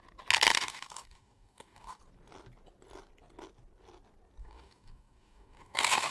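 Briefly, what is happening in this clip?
Close-miked bites into crisp fried papad, each a loud crackling crunch.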